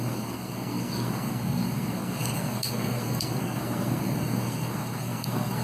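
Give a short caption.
A steady low room hum with a few faint, sharp clicks as small metal needle-nose pliers and beads are handled.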